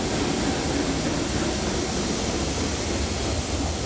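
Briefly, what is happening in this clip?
Freight cars of a Norfolk Southern mixed freight rolling past close by: steel wheels on the rails make a loud, steady rolling noise.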